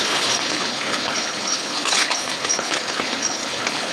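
Rainforest ambience: a steady high insect hiss with a short, high chirp repeated about every half second, and scattered light clicks of a spoon and enamel plate being handled.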